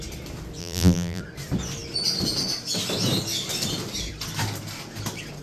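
A flock of budgerigars chirping and chattering, busiest in the middle, with a few sharp knocks or footsteps early on.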